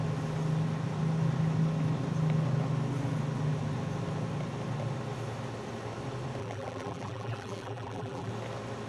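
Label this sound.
machinery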